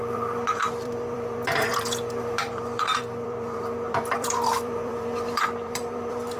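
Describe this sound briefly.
Canned tomatoes and beans being emptied into a slow cooker: scattered clinks and scrapes of utensils against cans and the pot, with wet plops, over a steady low hum.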